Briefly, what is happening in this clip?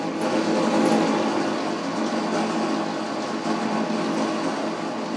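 Boxford metal lathe running under power, its gear train and lead screw driving the carriage while a single-point boring tool screw-cuts an internal thread in a brass nut; a steady mechanical whine and rattle.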